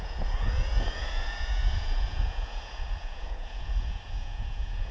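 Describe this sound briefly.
Wind rumbling on the microphone.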